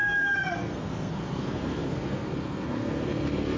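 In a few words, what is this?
rooster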